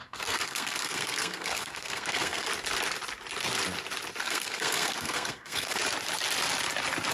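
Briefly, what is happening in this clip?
Blue plastic wrapping crinkling and rustling in irregular bursts, with short pauses, as it is handled and pulled off a sewing machine.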